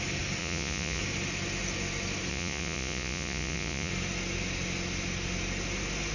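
Cessna 172's piston engine and propeller droning steadily in flight, heard faintly inside the cabin.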